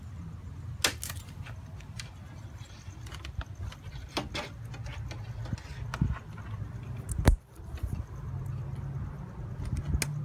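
Scattered clicks and rattles of hands handling test wires and a battery terminal, with a loud sharp click a little over half a second in and a louder one about seven seconds in, over a steady low hum.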